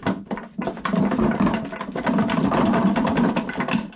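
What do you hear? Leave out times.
Rapid metallic clicking and rattling from hand tools and metal parts, as a tight part is worked loose on an Audi 01E six-speed transmission.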